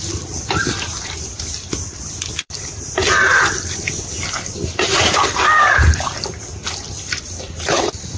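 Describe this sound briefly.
Crows cawing now and then.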